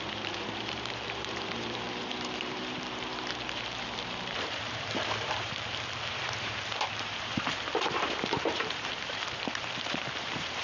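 Steady rain falling, with scattered sharp taps of drops. A faint low hum runs under it and stops about four and a half seconds in, after which there are footsteps through wet undergrowth.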